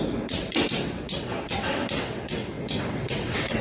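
Steel balls of a Newton's cradle clicking against each other, two raised balls striking the row of three: a steady run of sharp clicks, about two to three a second.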